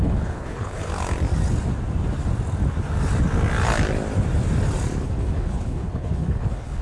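Heavy wind buffeting on a riding motorcycle's microphone, with oncoming motorbikes passing close by: a short whoosh about half a second in and a louder engine pass-by, falling in pitch, about three and a half seconds in.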